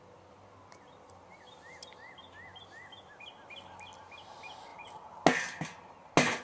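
A songbird singing a run of quick, evenly repeated chirps, about three a second, for a few seconds. Then a sharp knock, and near the end a quick cluster of knocks that are the loudest sounds.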